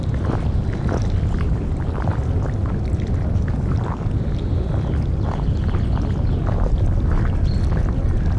Langer See, river Dahme, near Grünau, Berlin - river side ambience
forest at lake Langer See, waves lapping gently at the bank, distant drone of a boat
(SD702, NT1A)
Berlin, Germany, 30 March, ~12:00